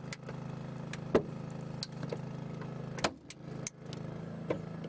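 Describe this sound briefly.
Hydraulic rescue cutter biting through the bottom of a car's B-post for a relief cut, with repeated sharp cracks of metal giving way. Under them the small engine of the hydraulic power unit runs steadily.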